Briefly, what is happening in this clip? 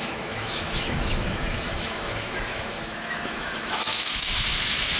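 Chopped onions sizzling in hot olive oil in a cast iron skillet.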